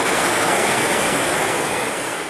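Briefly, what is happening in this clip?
Burnt River rushing over rapids.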